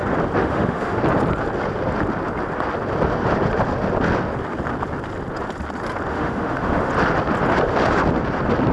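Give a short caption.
Wind buffeting the microphone of a camera riding on a moving mountain bike, over the constant rattle and crunch of the bike's tyres on a rocky dirt trail, with irregular bumps and jolts throughout.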